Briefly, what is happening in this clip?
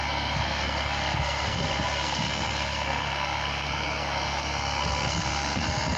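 Distant tractor engine running steadily as it pulls a plough, heard as a low, even drone. A few short low thumps come and go.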